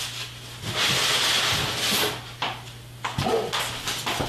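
A board being fetched and handled: a scraping rustle lasting about a second, then several light knocks and taps.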